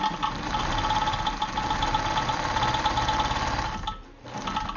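Vintage Kenmore 148.1215 all-metal sewing machine stitching a zigzag forward, its motor and needle mechanism running with a steady rapid rhythm. It stops about four seconds in, then runs again briefly before the end.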